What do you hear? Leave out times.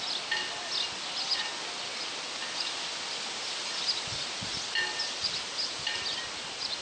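Birds chirping: many short, high calls in quick clusters throughout, over faint outdoor background noise.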